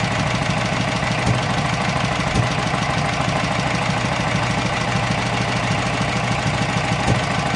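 Norman T300 stationary engine running steadily at idle with a fast, even beat, with a few louder single knocks.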